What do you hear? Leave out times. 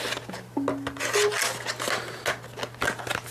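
Cardboard and plastic SSD packaging being handled: a white plastic tray slid in and out of its cardboard sleeve, giving quiet, scattered clicks, taps and rustles.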